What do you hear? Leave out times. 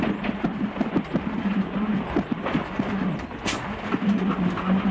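Rally car driving at speed on a stage.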